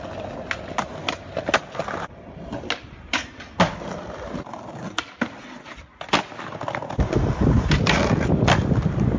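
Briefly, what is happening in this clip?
Skateboard wheels rolling over pavement, broken by many sharp clacks as the board is popped and lands.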